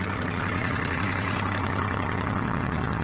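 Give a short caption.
A fishing boat's engine running steadily with a low, even drone, under the hiss of wind and rough sea.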